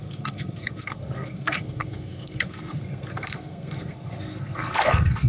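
Irregular small clicks and scrapes of fishing line and hooks being handled, over a steady low hum, with a louder rushing noise about four and a half seconds in.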